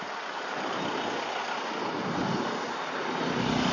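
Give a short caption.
A small motorcycle passes close by.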